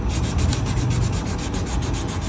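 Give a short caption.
A colouring pencil rubbing steadily back and forth on paper as the drawing is shaded in.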